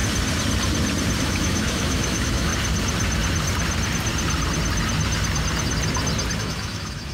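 Outdoor ambience: a steady hiss over a low rumble, with a fast, even, high-pitched pulsing running through it, fading out over the last two seconds.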